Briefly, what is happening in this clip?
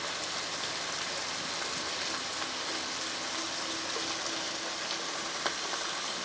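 Dried beef (carne seca) frying as it browns: a faint, steady sizzle, with a couple of small clicks.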